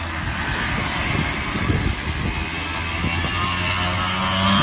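Petrol engine of a radio-controlled model boat running at speed, a steady buzzing note that gets louder near the end.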